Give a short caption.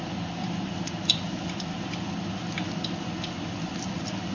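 Bannock batter frying in very hot oil in a pan: a steady sizzle with scattered small crackling pops, over a steady low hum.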